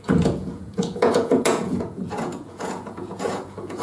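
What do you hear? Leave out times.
Irregular clicks, knocks and scraping of metal parts as the clamps and arm of a circular saw blade sharpener are set up by hand with a T-handle hex key.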